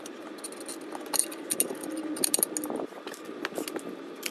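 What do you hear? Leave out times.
Irregular light metallic clinks and jingles as a car tyre is forced by hand onto an alloy wheel rim.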